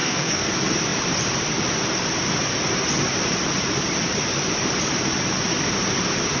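A shallow river running over rapids in a steady rush, with jungle insects chirping in a continuous high drone.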